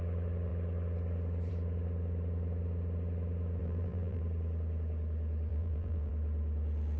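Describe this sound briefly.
Lincoln Town Car's 4.6-litre V8 idling steadily and smoothly just after a cold start, on Royal Purple oil.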